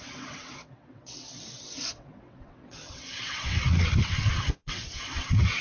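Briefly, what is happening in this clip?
Airbrush spraying paint in several short bursts of air hiss, stopping and starting as the trigger is worked.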